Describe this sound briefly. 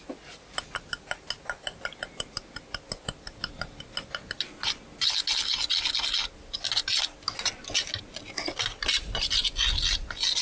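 Steel palette knife scraping and stirring sawdust and wood glue on a metal jar lid, in rasping strokes with short pauses.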